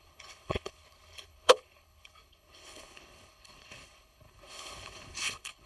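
Handling noises as a dessert cup and spoon are put away: one sharp click a little under one and a half seconds in, then soft rustling.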